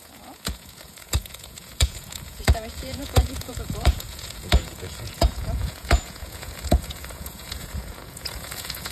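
Sledgehammer blows on a hot, freshly smelted bloomery iron bloom on a wooden stump, compacting the spongy iron: about ten steady strikes roughly two-thirds of a second apart. The blows stop about six and a half seconds in, leaving the crackle of the burning bloom.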